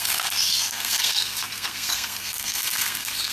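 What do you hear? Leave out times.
Parrot seed mix of striped sunflower seeds, peanuts and dried fruit pieces pouring from a scoop onto a clear plastic plate.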